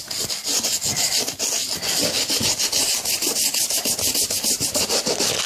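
Bristle brush scrubbing the wet canvas upper of a Converse All Star sneaker in rapid back-and-forth strokes, working baking soda and washing-up liquid solution into the fabric to lift the grime.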